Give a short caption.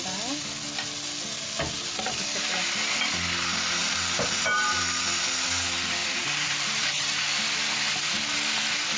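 Sliced onion and garlic sizzling in hot oil in a nonstick wok, stirred with a wooden spatula that taps and scrapes against the pan.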